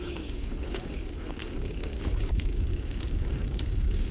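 Mountain bike descending a dirt trail at speed: a steady rumble of wind on the helmet camera's microphone and tyres on the ground, with a few sharp clicks and knocks of the bike rattling over bumps, the loudest about halfway through.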